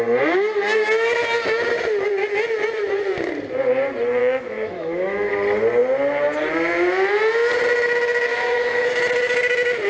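Racing motorcycle engines revving hard on the circuit. The pitch drops and climbs again several times, then holds one steady high note near the end.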